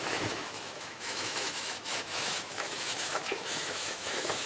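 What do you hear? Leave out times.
Cloth rag wet with brake cleaner rubbing over a drilled steel motorcycle brake disc, a scratchy scrubbing hiss with small clicks, wiping grease off the disc.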